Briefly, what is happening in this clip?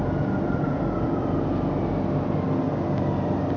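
A metro train running, heard from inside: a steady rumble and hum.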